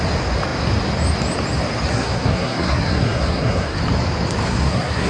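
Steady, high-pitched chorus of insects over a low outdoor rumble, with a few short, faint chirps about a second in.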